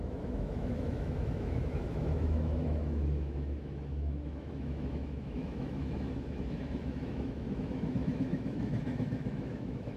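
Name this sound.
passing train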